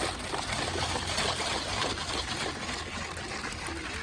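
Flowing water running steadily, with liquid sloshing and small clinks as a ladle stirs a mix in a steel bowl.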